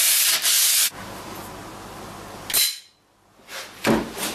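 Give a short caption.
Steel plane iron rubbed back and forth on abrasive paper laid flat on a board to flatten its back.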